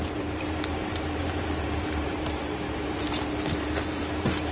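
Paper envelopes being handled and shifted: faint rustles and a few light taps, most of them a little past three seconds in, over a steady low hum.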